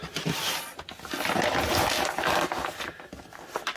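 Plastic bag crinkling and rustling in several irregular bursts as a cross stitch kit is handled, with a couple of light clicks near the end.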